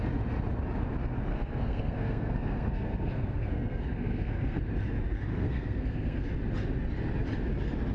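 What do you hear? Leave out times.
Double-stack container well cars of a BNSF freight train rolling steadily past, the even noise of steel wheels running on the rails.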